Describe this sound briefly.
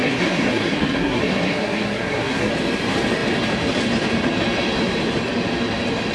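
Freight train of tank cars and covered hopper cars rolling past.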